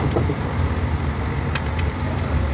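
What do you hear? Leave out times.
Steady low hum of a car repair workshop, with a few faint clicks scattered through it.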